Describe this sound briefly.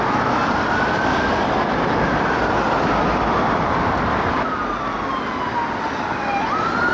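Emergency vehicle siren on a wail: each cycle rises quickly, holds.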